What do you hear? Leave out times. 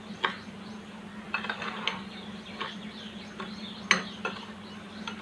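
Metal spoon stirring ground fried macaroni and sugar in a glass bowl.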